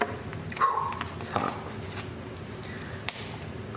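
Scattered light clicks and clinks of cutlery on a dish as cooked meat is picked apart, with a brief high whine about half a second in.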